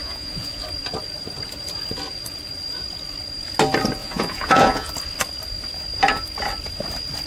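A wok being stirred with metal utensils: three short scraping clatters a little over four, about five and nearly six and a half seconds in, the second the loudest. A steady high insect drone runs underneath.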